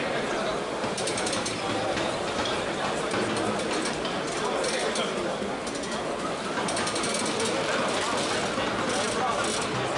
Altstadt-Nord, Köln, Deutschland - Demonstration of brown coal miners
500 workers from the brown coal industry demonstrate for their workplace which they fear are in danger since the government is pushing for a reduction of CO2 emissions. A representative of the union is speaking.
Köln, Germany, 21 May 2015